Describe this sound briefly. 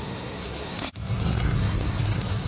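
Handling noise: a plastic bag crinkling with scattered short clicks as the crepe rolls on it are handled, over a low rumble from the phone being moved.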